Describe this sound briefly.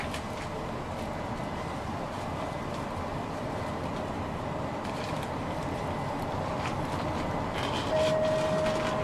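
Steady engine and road rumble heard from inside a moving city bus.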